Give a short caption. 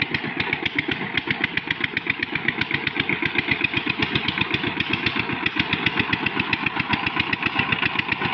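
Single-cylinder diesel engine of a two-wheel power tiller running steadily with a fast, even chugging as the machine churns through a flooded, muddy paddy.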